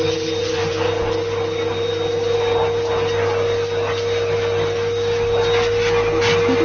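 Vacuum cleaner running steadily through a homemade plastic-pipe cyclone dust separator, its wand sucking up floor dust: a faint even hiss with a steady hum and a steady tone under it.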